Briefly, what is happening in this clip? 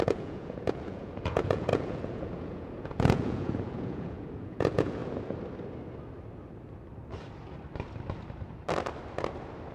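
Aerial fireworks shells bursting in a continuous display.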